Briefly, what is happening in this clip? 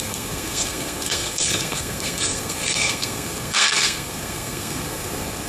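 A coiled USB charging cable and its paper band handled by hand: small clicks and rustles of plastic and paper.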